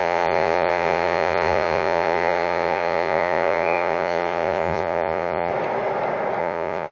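Container freight train's wagons rolling past on the rails: a steady rumble and rush of steel wheels on track that eases slightly as the last flat wagon goes by and the train draws away. The sound cuts off suddenly near the end.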